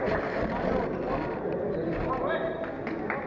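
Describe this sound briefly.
Handball bouncing on an indoor court, a run of sharp thuds, over shouting and chatter from players and spectators in a reverberant sports hall.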